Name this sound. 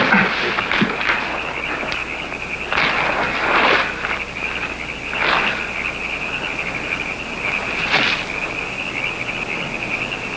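footsteps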